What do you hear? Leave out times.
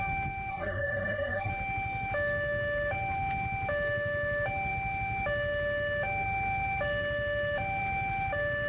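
Railway level-crossing warning alarm sounding a steady two-note high-low alternation that repeats evenly while the barriers are down, with road traffic engine noise beneath.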